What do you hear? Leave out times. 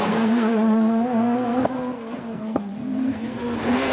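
Talbot Samba rally car's engine driven hard at high revs, the note rising and falling as the driver lifts, brakes and accelerates through corners.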